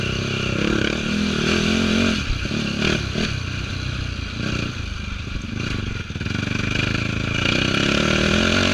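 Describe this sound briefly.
2004 Yamaha YFZ450 quad's single-cylinder four-stroke engine running hard under way, its revs rising and falling again and again with throttle and gear changes.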